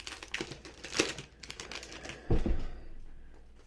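Foil Pokémon TCG booster pack wrappers crinkling in the hands as they are torn open, with a dull knock about two and a half seconds in.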